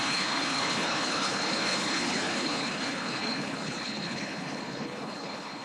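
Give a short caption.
Cessna Citation S550 business jet taxiing, its twin Pratt & Whitney JT15D turbofans running with a steady jet whine.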